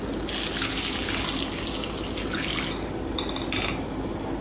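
Dried-anchovy broth poured from a pot through a cotton straining cloth into a glass bowl: a splashing stream of liquid that stops about three seconds in. Two short, ringing clinks follow near the end.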